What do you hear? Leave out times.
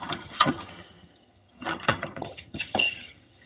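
Metal parts of a vintage hand-crank ice cream freezer being fitted together by hand: the can lid and cast-iron gear frame knock, clink and scrape against the can in irregular bursts, with short pauses.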